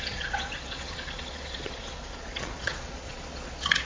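Herbal decoction poured in a thin stream from a stainless steel pot through a mesh strainer into a glass measuring cup: faint trickling and dripping, with a couple of brief ticks near the end.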